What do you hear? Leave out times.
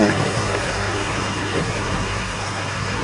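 Steady machine hum of a CO2 laser cutter's exhaust fan running.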